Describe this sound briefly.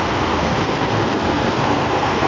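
Heavy rain falling steadily on a wet street, a dense even hiss.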